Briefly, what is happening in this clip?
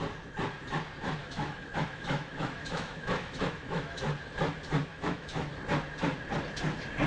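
Steam locomotive pulling away, its exhaust chuffing in even beats over a steam hiss.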